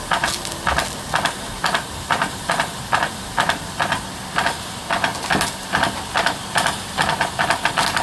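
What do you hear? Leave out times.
Mamod ME3 marine steam engine in a model boat running.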